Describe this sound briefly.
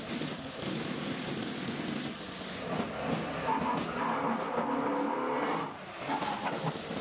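Pile-driving machinery running as it drives a steel mandrel carrying a PVC sheet pile down into wet ground.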